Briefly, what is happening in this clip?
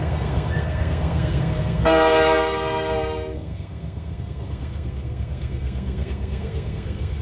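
Freight train passing at speed, its locomotives and rolling cars making a steady low rumble.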